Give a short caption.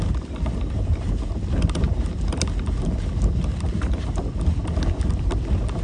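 Paddling a kayak: water splashing and dripping around the paddle and hull, over a steady low rumble of wind on the microphone.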